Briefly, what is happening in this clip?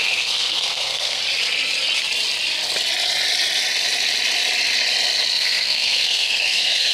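Garden hose spray nozzle shooting a jet of water onto a dirt bike's front wheel and fender, a steady hiss and spatter as it knocks off caked-on mud.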